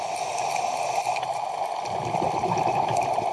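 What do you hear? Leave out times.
Scuba diver breathing through a regulator, heard underwater over a steady rushing background.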